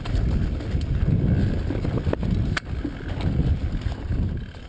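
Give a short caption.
Mountain bike riding down a rough dirt singletrack: tyres rumbling over dirt and stones, with scattered clicks and knocks from the bike rattling over bumps, and wind on the microphone.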